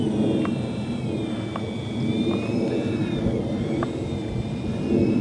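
Twin motors and propellers of a radio-controlled scale Dornier Do.28 Skyservant model taxiing on grass, a high whine whose pitch rises and falls a little as the throttle is worked, over a low rumble.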